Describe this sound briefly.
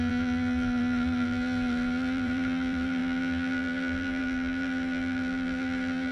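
Motorcycle engine held at steady high revs at speed on a straight, its note creeping slowly higher, with wind rush underneath.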